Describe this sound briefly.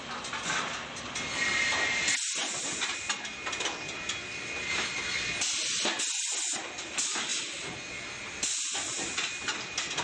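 Cameron Quick Rip rip-saw system running: a steady hissing machine noise with a thin high whine.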